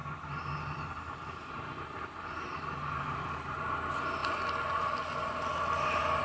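Renfe class 251 electric locomotive hauling a container freight train, approaching from a distance: a low steady rumble and hum that grows steadily louder.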